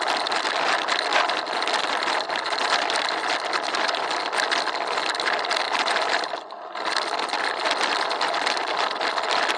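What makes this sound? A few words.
bicycle on cobblestones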